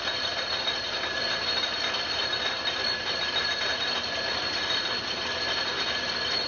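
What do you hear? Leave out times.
Restored Atlas metal lathe running under power, driven through belts by a quarter-horsepower GE electric motor with the spindle in back gear.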